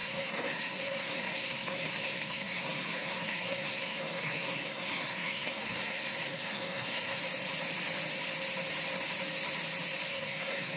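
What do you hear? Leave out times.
Diamond wire saw running steadily, its motor and flywheel driving the wire through the quarry rock: a constant whine over a hiss that does not change.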